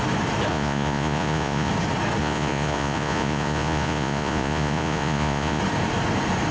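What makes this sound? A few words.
siren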